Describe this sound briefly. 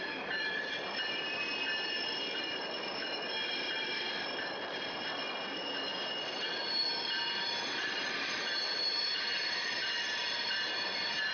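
Loram rail grinder train rolling past close by, its wheels squealing with many steady high tones over the rumble of the cars.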